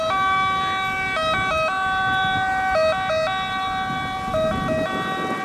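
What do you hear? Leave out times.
Two-tone emergency-vehicle sirens.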